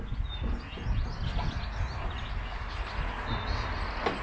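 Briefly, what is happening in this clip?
Birds chirping.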